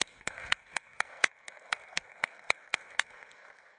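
Applause: one person clapping close to the microphone, sharp even claps about four a second, over soft clapping from an audience. The near claps stop shortly before the end.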